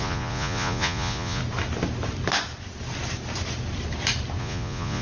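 Snap fasteners on a baby seat's padded fabric cover clicking shut as they are pressed together, amid fabric rustling: a handful of sharp clicks, the loudest about two and a half seconds in.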